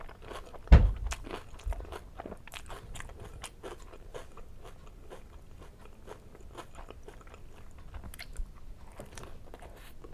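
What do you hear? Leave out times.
Close-up chewing and crunching of crisp dahi puri shells topped with yogurt, a steady run of small crunches and crackles.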